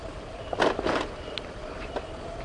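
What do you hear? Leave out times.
Motorcycle engine running steadily while riding, with road and wind noise on the microphone.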